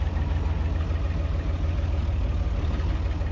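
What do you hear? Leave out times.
Universal U445 DT tractor's four-cylinder diesel engine running steadily as the tractor drives along, heard from inside its cab.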